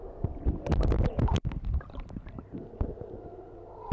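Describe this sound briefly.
Swimming-pool water heard by a submerged camera: muffled underwater gurgling and sloshing with a low rumble, and scattered clicks and knocks on the camera housing.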